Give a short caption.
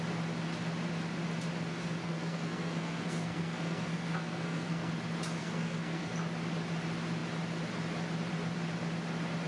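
Steady fan noise and hum from commercial kitchen equipment, with a strong low hum note, and a few faint clicks.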